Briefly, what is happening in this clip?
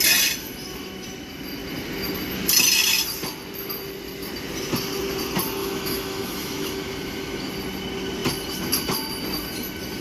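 Vande Bharat Express electric multiple-unit trainset rolling past at low speed, its wheels clacking over rail joints and points, with a steady hum underneath.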